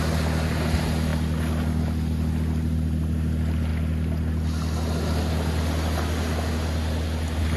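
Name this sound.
ocean waves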